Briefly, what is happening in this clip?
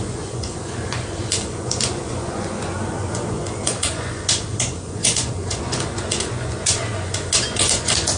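Mustard seeds popping and crackling in hot oil in a stainless steel pot, sparse sharp clicks that grow quicker and denser.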